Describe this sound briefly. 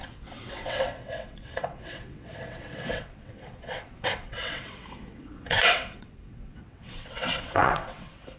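Hard drive being slid into and handled in its aluminium LaCie d2 enclosure: metal scraping and rubbing on metal with small clicks and taps.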